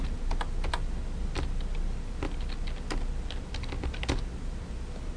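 Typing on a computer keyboard: irregular key clicks that stop about four and a half seconds in.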